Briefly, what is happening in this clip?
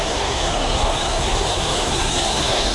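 Steady rushing of a shallow creek flowing over a gravel bed.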